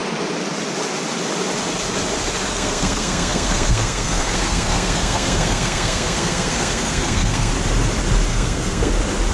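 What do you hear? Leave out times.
Narrow waterfall splashing down a rock face into a shallow rocky pool: a steady, even rush of falling water.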